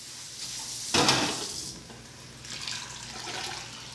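Water poured from a glass measuring jug into an Instant Pot's inner pot over dried pinto beans, splashing loudest about a second in, then a softer pour near the end.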